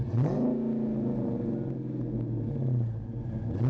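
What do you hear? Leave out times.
Dodge Challenger R/T's 5.7-litre Hemi V8 breathing through a Flowmaster Super 44 Series exhaust.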